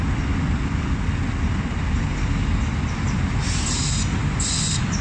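Scania G440 truck's diesel engine running with a steady low rumble. About three and a half seconds in, a high-pitched reversing beeper starts, sounding twice, evenly spaced and a little faster than once a second.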